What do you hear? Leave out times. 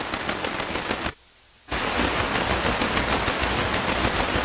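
Sony XDR-F1HD FM tuner stepped up the band through empty and weak channels: stretches of steady static hiss broken again and again by sudden short silences as the frequency changes.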